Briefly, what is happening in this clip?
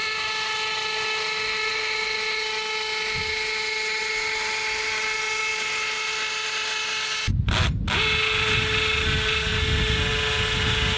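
DeWalt cordless drill running with a steady whine, drilling through an aluminium rail into a concrete pad. It runs in two long stretches with a short break.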